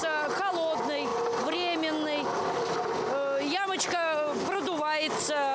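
A woman talking throughout, over a steady engine hum from road-repair machinery.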